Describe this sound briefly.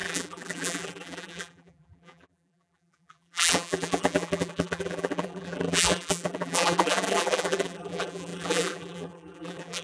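Buster Xcalibur and Vise Leopard Beyblade Burst tops spinning and clashing in a plastic B-09 stadium: a steady whirr of the tops on the plastic floor, broken by sharp clicks as they strike each other and the wall.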